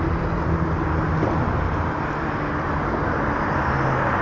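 Steady rumble of road traffic on a steel bridge, with a low engine hum.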